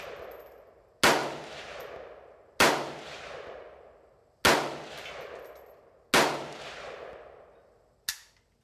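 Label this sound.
rifle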